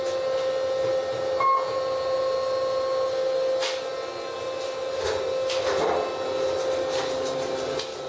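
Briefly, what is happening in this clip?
Kone elevator cab running, with a steady hum from its drive and cab fan, scattered light clicks, and a couple of short high beeps.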